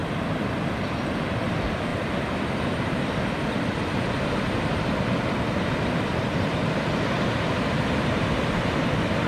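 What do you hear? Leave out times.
Rushing roar of a breaking wave front surging up a river, steady and slowly growing louder.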